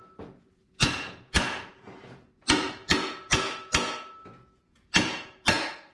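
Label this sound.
hammer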